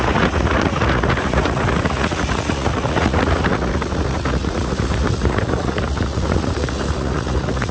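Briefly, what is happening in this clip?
Steady wind rush and low rumble from a pickup truck on lake ice, heard through the open driver's window.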